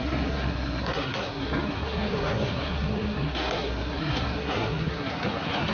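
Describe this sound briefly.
Heavy diesel machinery running steadily: a Hitachi excavator and dump truck engines at work, with frequent clanks and knocks.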